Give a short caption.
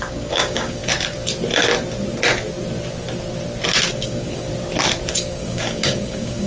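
Close-up chewing of tanghulu.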